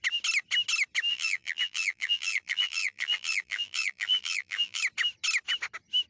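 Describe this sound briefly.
Female grey francolin calling.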